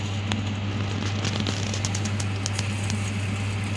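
Bread-and-milk gulab jamun balls frying in hot oil as they are dropped in: a soft sizzle with scattered small crackles and pops, thickest in the middle. A steady low hum runs underneath.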